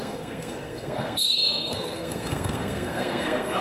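A referee's whistle blows once, a short high blast about one and a half seconds in, over crowd voices and shouts in a gym. It signals the start of wrestling from the referee's position.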